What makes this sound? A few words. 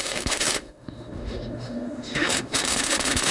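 MIG welder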